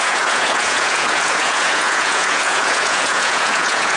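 Audience applauding steadily, a dense, even clapping that does not let up.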